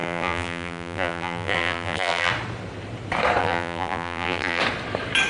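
A steel spoon scraping and rolling a batter-coated potato ball through breadcrumbs in a plastic plate: several short, faint scrapes and rustles, the loudest a little over one and a half seconds in.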